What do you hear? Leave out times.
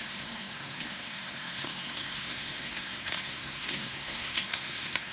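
Grey oyster mushrooms frying in very hot oil: a steady sizzle that builds as the clump goes into the pan.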